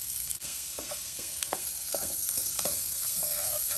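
Diced onion sizzling in hot oil and butter in a frying pan, with a slotted wooden spatula scraping and knocking against the pan in short strokes as the onion is stirred.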